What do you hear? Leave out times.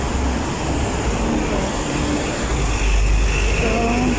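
Road traffic noise: a steady rumble of cars and buses.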